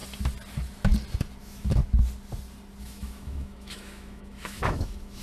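Pages of a paperback coloring book being turned and pressed flat by hand: paper rustling with a few soft thumps as pages land and are smoothed down against the desk.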